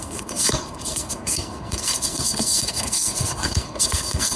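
Yu-Gi-Oh trading cards being slid and flipped through by hand, with a run of quick flicks and snaps of card stock. The sharpest snaps come about a second in and again near four seconds in.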